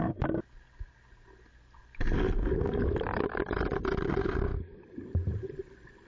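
Water churning and bubbling around a submerged camera, heard muffled through the water: a loud stretch with knocks that stops about half a second in, a lull, then a second loud burst of bubbling from about two seconds in to about four and a half seconds in.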